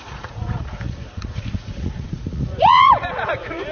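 A person's loud, high-pitched whooping shout about three seconds in, rising and then falling in pitch, followed by shorter hoots, over a low rumble of wind and movement on the microphone during the run.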